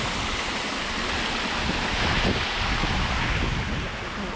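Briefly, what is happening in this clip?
Wind buffeting the camera's microphone.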